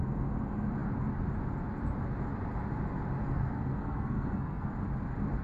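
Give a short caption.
Steady engine drone and tyre-on-road noise inside a car cruising on a highway, picked up by a dashcam microphone.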